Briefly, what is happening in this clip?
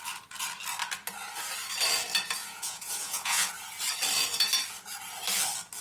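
Metal spoon scraping and clinking against a stainless steel frying pan as a thickening cream sauce is stirred.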